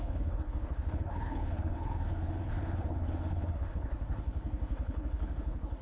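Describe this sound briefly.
Yamaha FZ-S V3's 149 cc single-cylinder engine and exhaust running steadily as the motorcycle is ridden, with an even low firing beat.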